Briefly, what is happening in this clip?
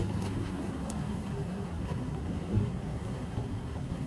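Pickup truck's engine idling steadily.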